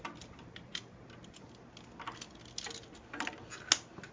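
Snare wires and strainer hardware being handled while fitted to a snare drum: scattered light metallic clicks and ticks, with a sharper click about three and a half seconds in.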